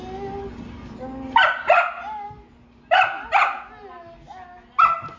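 Dalmatian puppy barking: five sharp, high barks, in two quick pairs and then a single one near the end.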